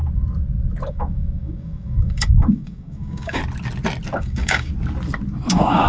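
Water sloshing against a small boat's hull over a steady low rumble, with a dull knock a little over two seconds in, a few sharp clicks, and a louder wash of water near the end.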